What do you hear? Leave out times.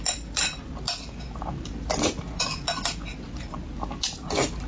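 Metal spoon clinking and scraping against a ceramic bowl while scooping rice soaked in stew, as irregular sharp clicks.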